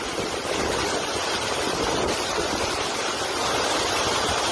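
Hurricane wind blowing hard, a steady rush of noise with gusts buffeting the microphone, growing a little louder over the second half.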